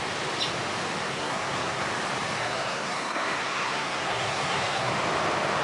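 Steady rushing of sea surf on a beach, with one brief high click just under half a second in.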